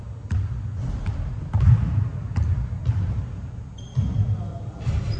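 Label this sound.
basketball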